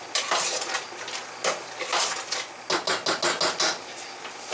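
A spoon clinking and scraping against a stockpot while bacon is stirred into boiling potatoes. The knocks are scattered at first, then come as a quick run of about half a dozen a little before the end.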